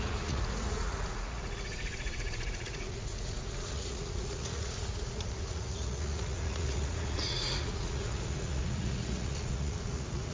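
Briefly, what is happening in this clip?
A colony of honey bees buzzing around an open hive box as a steady, wavering hum, swelling briefly a couple of times.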